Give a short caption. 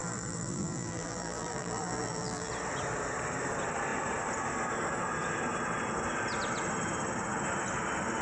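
Insects calling in a summer meadow: a steady high trill throughout.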